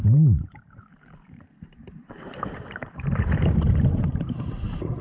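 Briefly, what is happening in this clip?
Scuba diver breathing underwater through a regulator.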